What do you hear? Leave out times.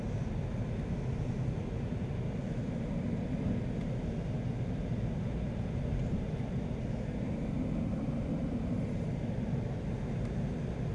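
Steady low rumble of a car's engine and tyres, heard from inside the cabin while driving slowly.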